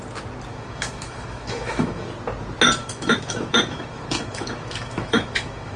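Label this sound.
cutlery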